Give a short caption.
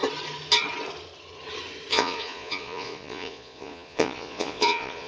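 Tomato-onion masala frying in oil in a metal pot while a steel spoon stirs it, with a steady sizzle and about seven sharp clinks and scrapes of the spoon against the pot.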